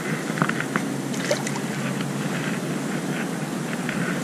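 Small waves lapping at the shoreline, a steady wash of water with a few faint ticks.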